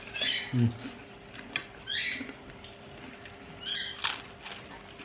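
A person slurping noodles in three short bursts about two seconds apart, with chewing and mouth clicks between them and a brief low hum from the throat near the first second.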